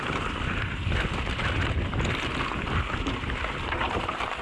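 Wind rushing over the microphone and the low rumble of a mountain bike's tyres rolling fast over a dirt forest trail, with a few sharp rattling clicks from the bike about three and a half seconds in.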